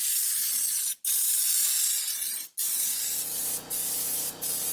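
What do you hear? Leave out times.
Air-fed Raptor bed liner spray gun spraying the coating.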